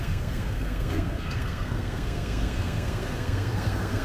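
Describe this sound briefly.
City street traffic noise: vehicle engines running, with a steady low rumble.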